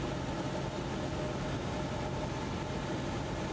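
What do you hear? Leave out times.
Cessna 172's piston engine and propeller droning steadily, heard from inside the cabin during the descent to land.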